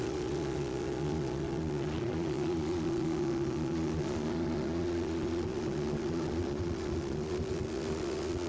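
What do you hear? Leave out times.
Honda four-stroke outboard motor running at a steady pitch as the boat travels under way, with wind on the microphone.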